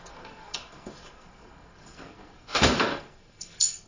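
An apartment's front door shuts with a thud about two and a half seconds in, followed a second later by a brief, lighter metallic click.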